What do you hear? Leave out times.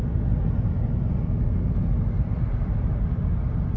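Steady low rumble of road and tyre noise heard inside a car cruising at motorway speed.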